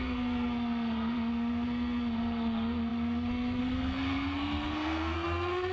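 2006 Yamaha R6's inline-four engine running hard at high revs on track. The note sags a little at first, holds steady through the bend, then climbs steadily over the last few seconds as the bike accelerates. A low wind rumble on the microphone runs underneath.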